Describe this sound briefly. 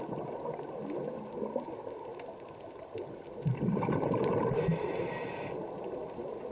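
Scuba diver breathing through a regulator underwater, about four slow breath cycles: each a bubbly, gurgling rumble of exhaled bubbles and a short high hiss of air drawn through the regulator.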